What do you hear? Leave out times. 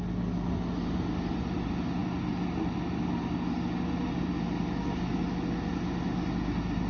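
Hidromek 230LC crawler excavator's diesel engine running steadily as the machine digs.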